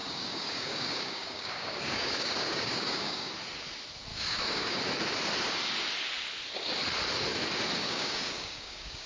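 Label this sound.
sea waves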